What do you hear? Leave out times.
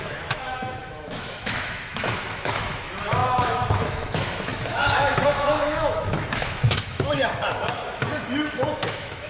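Ball hockey in a gymnasium: repeated sharp clacks of hockey sticks striking the ball and the hardwood floor, with players shouting, echoing in the large hall.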